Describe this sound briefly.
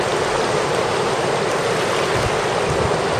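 Kenai River rapids rushing steadily, whitewater breaking over rocks close by.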